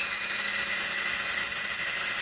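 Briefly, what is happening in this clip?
Cordless drill running with a mechanical pencil chucked in, spinning the pencil as it draws on paper.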